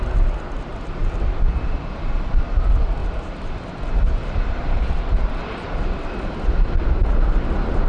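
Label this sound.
jet aircraft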